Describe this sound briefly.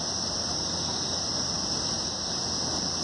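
River rushing over a rocky bed: a steady, unbroken rush of water with a constant high hiss above it.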